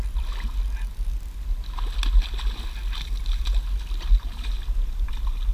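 A hooked fish splashing at the water's surface as it is reeled in toward the bank, the splashing strongest from about one and a half seconds in until past the middle. A steady low rumble runs underneath.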